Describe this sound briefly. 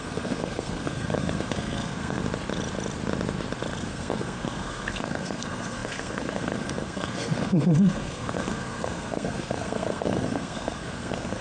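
Kitten purring steadily as it is stroked.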